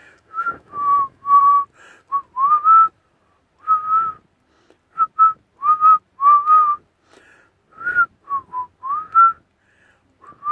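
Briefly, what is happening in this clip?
A woman whistling a tune through pursed lips: a run of short notes that step up and down.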